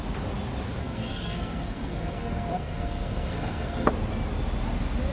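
Street ambience: a steady low traffic rumble with faint distant voices, and a single sharp click about four seconds in.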